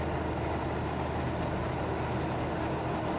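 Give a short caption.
Jet airliner cabin noise during the climb after takeoff: the engines and the rushing air make a loud, steady drone with a constant low hum and a steady mid-pitched tone.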